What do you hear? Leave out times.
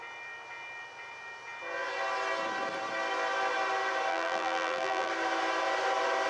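Union Pacific GE C45ACCTE (ES44AC) locomotive's air horn sounding for a grade crossing as the train approaches.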